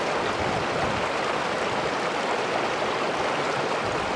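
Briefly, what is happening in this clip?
Stream rushing steadily, an even wash of flowing water.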